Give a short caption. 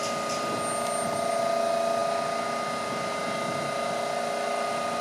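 Odakyu 5000 series electric train standing at the platform, giving off a steady electrical hum made of several held tones.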